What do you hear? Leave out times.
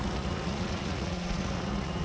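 Multirotor drone's electric motors and propellers whining steadily.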